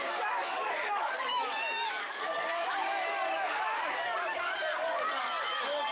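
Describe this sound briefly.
Excited crowd of many voices screaming, shouting and cheering at once at close range, celebrating a win.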